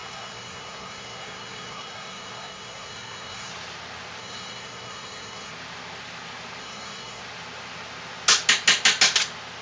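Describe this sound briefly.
Steady fan-like background noise throughout.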